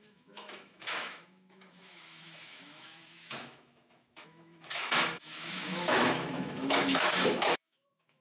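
Metal rails of a Bosch Reaxx jobsite table saw's table extension sliding and scraping as it is pulled out, with several rubbing slides and knocks. The loudest slides come near the end and cut off abruptly.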